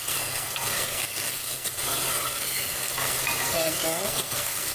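Boneless chicken cubes and onion sizzling in hot oil in a clay handi, stirred with a wooden spoon that scrapes and clicks against the pot.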